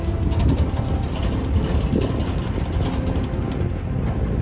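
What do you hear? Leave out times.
Diesel semi-trucks pulling bottom-dump trailers driving slowly past, their engines running with a steady rumble.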